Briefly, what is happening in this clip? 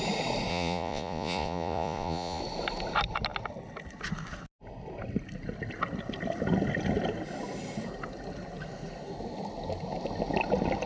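Scuba diver's open-circuit regulator heard underwater.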